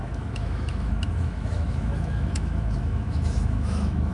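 Steady low rumble, with a few light clicks as a folding multitool is picked up and handled.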